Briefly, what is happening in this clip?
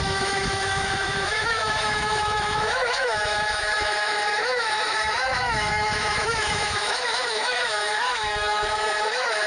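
Small radio-controlled jet boat's electric motor and jet pump whining at a high pitch, the pitch rising and dipping over and over as the throttle is worked.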